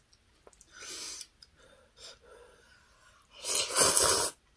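A person slurping a mouthful of instant ramyeon noodles, one loud airy slurp lasting about a second near the end, after a fainter one about a second in.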